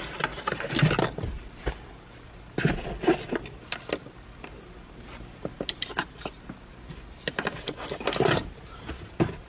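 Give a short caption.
Plastic headliner-mounted sunglass holder being handled, flipped open and snapped shut: a series of plastic clicks and knocks.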